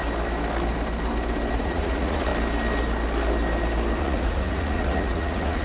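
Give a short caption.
Helicopter running close by with its rotor turning.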